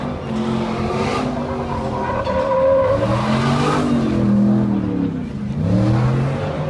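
Ford pickup drift truck's engine revving hard, its pitch rising and falling through repeated pulls as the truck slides sideways, with tire noise from the drift.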